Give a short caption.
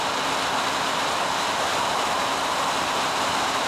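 Steady rushing hiss of static on an analog FPV video link's recorded audio.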